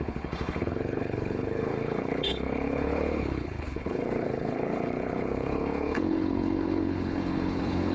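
Kawasaki Ninja sportbike engine pulling away from a standstill and accelerating through the gears. The engine note breaks and drops at gear changes about a second in, around four seconds, and around six seconds.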